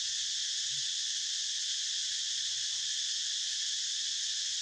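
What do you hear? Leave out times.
Steady insect chorus: a dense, unbroken high-pitched drone that holds an even level throughout.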